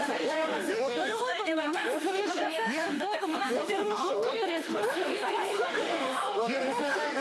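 Several people talking over one another at once in a heated exchange, with no single clear voice.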